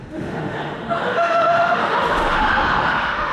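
Audience laughing in the hall, swelling about half a second in and easing off near the end.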